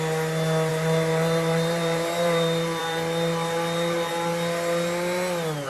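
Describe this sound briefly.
Electric rotary sander running steadily with its sanding disc rubbing on an aluminium truck rim.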